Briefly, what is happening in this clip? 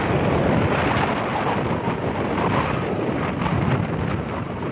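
Wind rushing over the microphone of a vehicle travelling at speed on a highway, with a steady rush of road and engine noise underneath.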